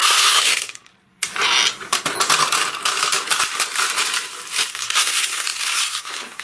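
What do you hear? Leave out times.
Crushed gravel being scooped by a toy excavator's plastic bucket and poured into a plastic toy dump truck bed: small stones crunching and rattling in bursts, with short pauses between.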